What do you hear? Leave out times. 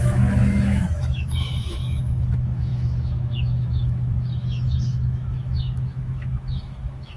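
A small engine drones steadily at one low pitch, shifting slightly early on.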